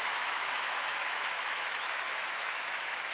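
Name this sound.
applause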